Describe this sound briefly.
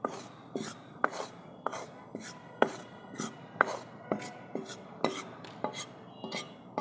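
Metal ladle scraping and stirring dry rice flour around a black kadhai as the flour is dry-roasted without ghee.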